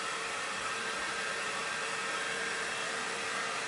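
Handheld hair dryer running steadily, blowing on a puppy's damp fur: an even rush of air with a steady hum.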